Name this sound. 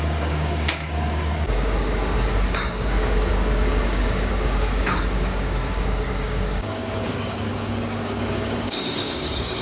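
machinery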